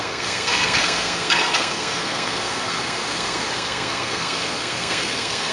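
Steady, even hiss of machine-shop background noise, with two brief louder rustles about a half and one and a half seconds in.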